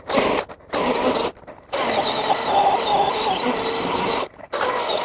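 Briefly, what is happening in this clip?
Milwaukee M18 cordless chainsaw's electric motor whining as the chain cuts into a log, stopping briefly and picking up again several times.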